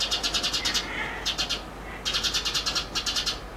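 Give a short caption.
A small bird chirping over and over in short, high calls.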